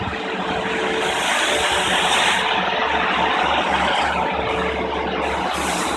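Steady warehouse machinery noise with a constant mid-pitched whine and a low hum, swelling a little louder about one to two seconds in.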